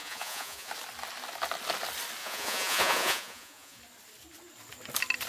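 A cut banana plant being pushed over and falling: a rush of splitting stem and swishing leaves builds to a crash about three seconds in, then dies away. A few sharp cracks and clicks follow near the end.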